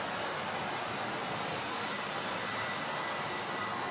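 Light rain falling, a steady even hiss.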